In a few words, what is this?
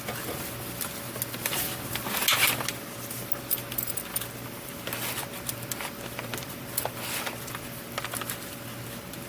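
chain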